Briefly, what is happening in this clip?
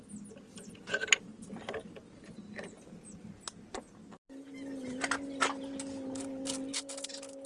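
Small metal screws and washers clinking and tapping as they are picked through by hand on a tabletop, with sharp scattered clicks.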